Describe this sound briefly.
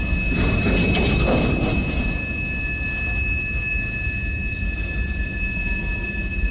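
Freight cars rolling past with a steady low rumble of steel wheels on rail and a thin, steady high-pitched wheel squeal.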